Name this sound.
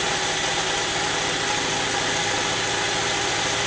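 sewing machine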